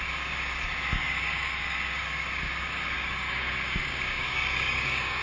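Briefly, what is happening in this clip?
Diesel machinery running steadily: a constant low engine drone from the trailer-mounted dewatering pump and the excavator.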